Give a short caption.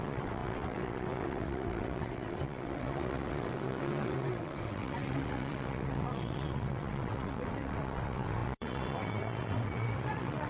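Steady low rumble of a vehicle engine idling close by, with voices talking in the background.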